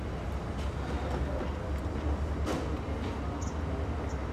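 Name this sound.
traffic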